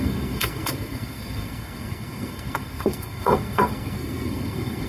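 A handful of sharp metal clinks and knocks at irregular intervals, two under a second in and a louder cluster a few seconds later, from a 16mm socket and extension being worked on a nut in a car's engine bay, over a low steady background hum.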